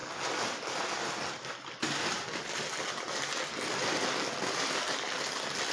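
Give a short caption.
Plastic dog food bags rustling and crinkling as they are handled and wrapped around a toy.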